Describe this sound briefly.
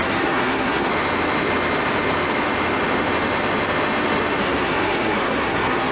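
American W409 two-ram baler running steadily while baling old corrugated cardboard.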